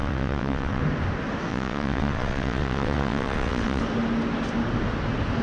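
Steady street traffic noise from passing and nearby cars. A low steady hum joins about halfway through.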